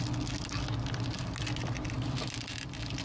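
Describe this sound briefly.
Cracked glass and adhesive crackling and clicking as a shattered Samsung Galaxy S5 display is peeled up off the phone's frame by hand, its glue softened by heat.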